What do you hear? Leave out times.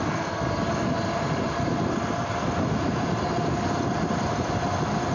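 Sur-Ron X electric dirt bike under way: the electric motor and belt drive whining.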